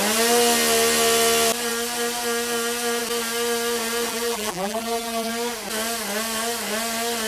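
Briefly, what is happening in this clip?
Two-stroke chainsaw running at high revs while carving wood. Its engine note sags briefly each time the chain bites into the wood.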